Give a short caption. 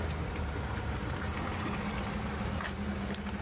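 A steady low mechanical hum, holding one pitch throughout, with scattered light clicks and ticks over it.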